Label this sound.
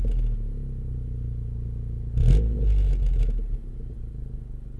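car exhaust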